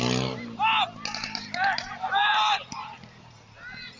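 Shouts and calls of footballers across the pitch: short raised voices in quick succession, the loudest right at the start.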